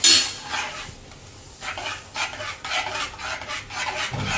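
Steel spatula stirring a thickening milk-and-flour almond soup in a stainless steel pan: a sharp clank of metal on the pan just after the start, then an even run of scraping strokes, about three a second.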